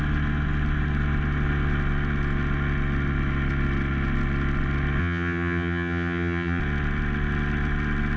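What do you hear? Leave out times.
Vehicle engine running steadily under way.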